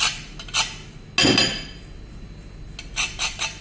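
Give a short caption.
Whole nutmeg rasped against a flat stainless-steel hand grater: a few slow scraping strokes.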